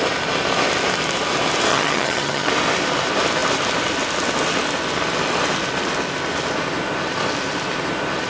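Electric arc gouging of a cast iron brake rotor with a 700-GR gouging electrode, whose coating blows the molten metal out without compressed air: a steady crackling hiss as the arc cuts a groove, with a faint thin whistle underneath.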